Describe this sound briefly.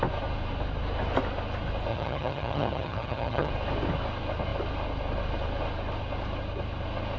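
Outboard motor running steadily at trolling speed, with a few light clicks.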